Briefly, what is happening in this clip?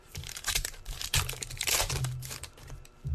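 Trading cards handled by hand.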